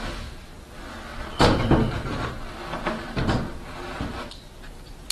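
Plywood panel being shifted and set down on a wooden work bench, with its clamps: two dull knocks, about one and a half seconds in and again a couple of seconds later, with smaller clicks and a sharp tick near the end.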